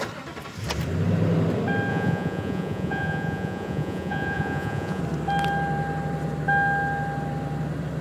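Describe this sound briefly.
Keys clicking in the ignition of a 2010 Toyota Tundra.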